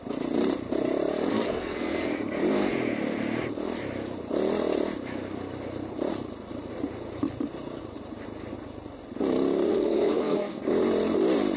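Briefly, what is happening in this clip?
Off-road dirt bike engine revving up and down as the throttle is worked along rough single track, with the bike clattering over the ground.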